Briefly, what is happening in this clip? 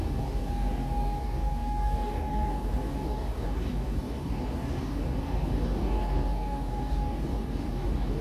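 Steady cabin noise of an Airbus A320neo airliner in flight on approach: a dense low rumble of engines and airflow.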